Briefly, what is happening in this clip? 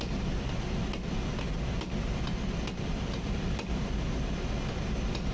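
Steady loud machinery drone, heavy in the low end.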